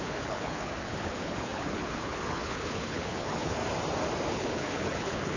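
The swollen, fast-flowing Chenab river rushing past in spate: a steady noise of turbulent water surging and churning.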